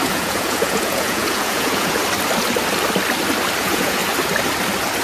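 Stream water flowing steadily over stones, a constant rushing babble.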